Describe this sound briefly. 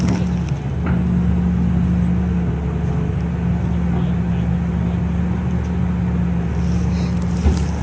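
Kobelco tracked excavator's diesel engine running steadily under work.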